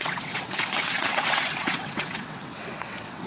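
A small child's rubber boots splashing and sloshing through shallow muddy puddles, a run of irregular wet steps, busiest in the middle and tapering off near the end.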